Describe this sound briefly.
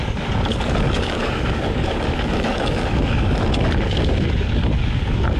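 Wind rushing over the microphone with a steady low rumble as a mountain bike descends a rocky dirt trail, with scattered knocks and rattles from the bike over rough ground.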